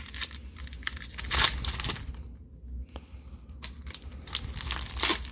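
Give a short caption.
A foil Pokémon TCG Fusion Strike booster pack being torn open and its wrapper crinkled as the cards are pulled out, in irregular bursts of crinkling.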